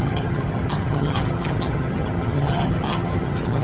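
Insulated electrical wires being pulled through metal conduit into a steel junction box, giving a scatter of short scrapes and clicks over a steady low hum.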